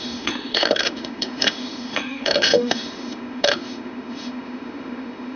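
Silicone brush scraping inside a plastic Magic Bullet blender cup, with the cup knocking against a stainless steel bowl: a run of light clicks, taps and scrapes, some with a short ring, over the first four seconds, then only a faint steady hum.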